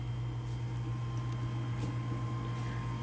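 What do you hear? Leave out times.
Steady low mechanical hum with a faint high whine over it, with scattered light clicks and knocks.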